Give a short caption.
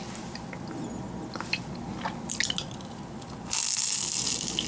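Close-miked crisp bites into yugwa, Korean fried rice-cake confections coated in puffed rice, each bite crackling loudly, with steady crunchy chewing between bites.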